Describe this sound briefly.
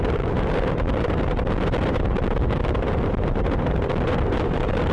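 Loud, steady wind rush buffeting the microphone of a camera mounted on a moving motorcycle, with a steady motorcycle engine drone underneath.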